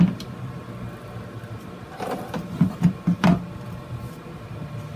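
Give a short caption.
Handling noise of a plastic grid mounting board being turned on a plastic bucket lid.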